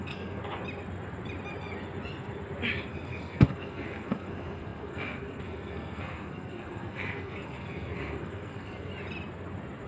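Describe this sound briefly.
Birds chirping now and then over steady outdoor background noise.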